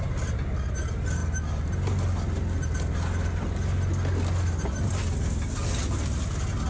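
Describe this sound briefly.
Side-by-side UTV engine running steadily as the machine drives over a rough trail, with scattered clicks and knocks throughout.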